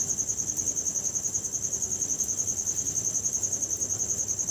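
A cricket chirping: one steady high trill pulsing about eight times a second.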